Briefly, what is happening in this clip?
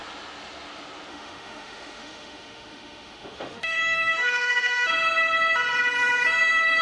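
Traffic on a wet street.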